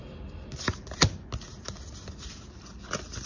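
Trading cards being handled and flipped through by hand: card stock sliding against card stock, with a few sharp snaps, the loudest two about half a second in.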